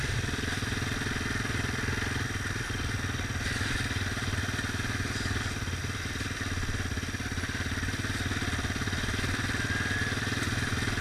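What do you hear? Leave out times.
Off-road motorcycle engine running steadily at a cruising pace, heard from a camera riding along on a following bike on a dirt track.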